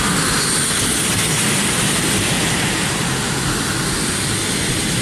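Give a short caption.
Passenger train hauled by an EP07 electric locomotive pulling into the station.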